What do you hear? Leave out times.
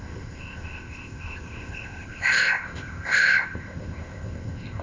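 A crow cawing in pairs of harsh calls.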